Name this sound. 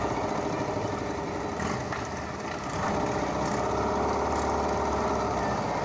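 motorcycle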